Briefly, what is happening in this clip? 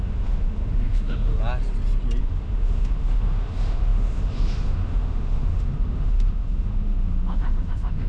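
Steady low rumble of a motor vehicle driving, with faint voices a few times.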